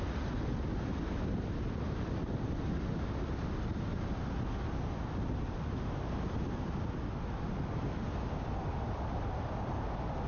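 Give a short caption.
Steady road and wind noise of a car driving.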